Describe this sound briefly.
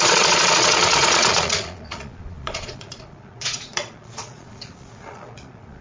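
Usha sewing machine stitching a border strip onto a heavy woven chador in two runs of rapid, even clatter.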